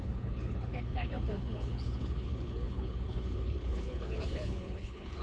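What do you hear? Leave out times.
Outdoor market ambience: scattered voices of nearby people, with no clear words, over a steady low rumble.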